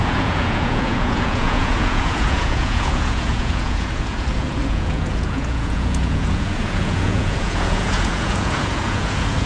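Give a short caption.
Steady outdoor street ambience.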